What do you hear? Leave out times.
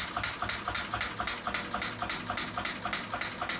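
Hand-built 12 cm single-cylinder four-stroke A-frame model diesel engine running on kerosene.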